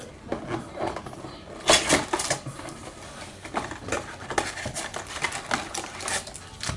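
A cardboard trading-card box and its packs being handled on a desk: scattered taps, scrapes and rustles, with a louder crinkle about two seconds in.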